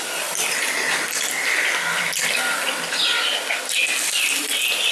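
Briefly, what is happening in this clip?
Eating by hand: fingers mixing rice with curry on a plate, with wet squelching and chewing sounds as a stream of small wet clicks and smacks.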